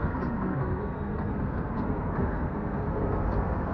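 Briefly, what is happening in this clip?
Electric scooter riding along city pavement.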